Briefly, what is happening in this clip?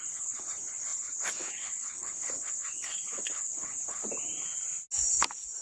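Steady high-pitched drone of tropical forest insects with scattered faint clicks.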